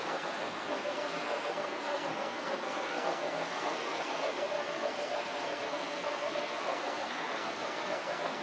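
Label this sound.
model train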